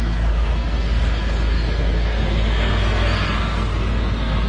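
Steady low engine rumble with a constant hum, like heavy vehicles idling.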